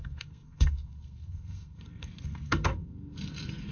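Small hard knocks and clicks from the opened iPhone and metal repair tools being handled on a work mat. The loudest knock comes about a second in, with two more close together near three seconds, then a brief rustle.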